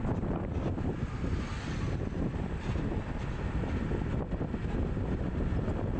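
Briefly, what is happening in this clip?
Steady road driving noise from a moving vehicle, a low engine and tyre rumble with wind buffeting the microphone.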